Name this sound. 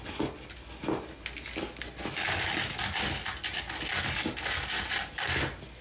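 baking soda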